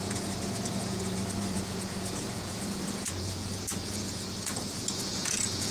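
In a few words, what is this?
hand tool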